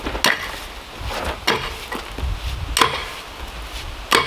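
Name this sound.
pickaxe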